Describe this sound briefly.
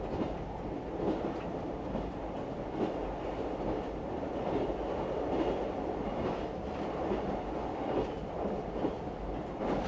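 JR 381 series electric multiple unit running at speed, heard from inside the passenger car: a steady rumble of running noise, with frequent clicks from the wheels passing over the rails.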